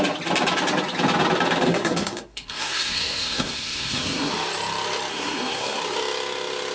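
Cordless jigsaw cutting overhead through plastic fascia, its blade making rapid, uneven strokes; about two and a half seconds in it stops and a cordless power tool runs on more steadily.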